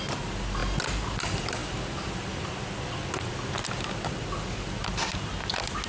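Handling noise: scattered light clicks and taps, about a dozen at irregular intervals, from small tools and parts being moved about.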